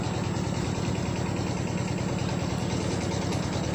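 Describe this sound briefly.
A steady low motor hum with a fine, even pulse, running without change.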